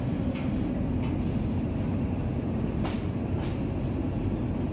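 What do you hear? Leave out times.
Steady hum and rumble of a standing Indian Railways WAP-7 electric locomotive running at rest, with a few short clicks.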